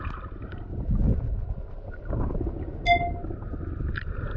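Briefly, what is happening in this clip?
Low rumbling noise with a couple of short clicks.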